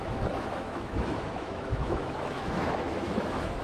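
Sea water sloshing and splashing against the rock walls of a sea cave, a steady wash of surf with wind buffeting the microphone.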